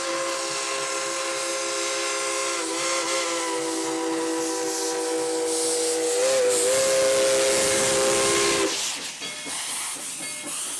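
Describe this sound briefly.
Baldwin 2-8-2 steam locomotive setting off.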